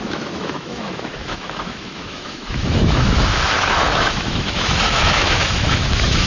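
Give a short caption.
Wind buffeting an action camera's microphone while skiing downhill, over the hiss of skis sliding on packed snow.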